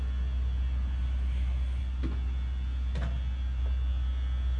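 Alstom WAG-12 12,000 hp electric locomotive moving off slowly: a steady deep hum with a thin steady high whine above it, and a couple of faint clicks midway.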